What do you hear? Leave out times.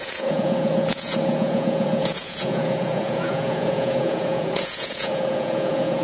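Stick (shielded metal arc) welding on steel bar stock.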